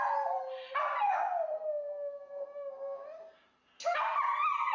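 A puppy howling in long drawn-out howls: one ends about a second in, a long slowly falling howl follows, and after a short break a third begins near the end.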